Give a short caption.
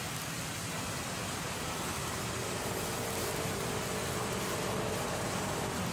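Vertical band sawmill running steadily, its blade cutting lengthwise through a timber board as it is fed. It makes a loud, even noise.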